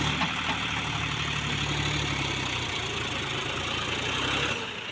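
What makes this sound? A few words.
backhoe loader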